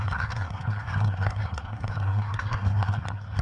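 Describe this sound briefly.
Steady rumbling riding noise from a mountain bike on a muddy dirt trail: tyres rolling over the dirt, the bike rattling, and wind on the microphone, with small irregular knocks throughout.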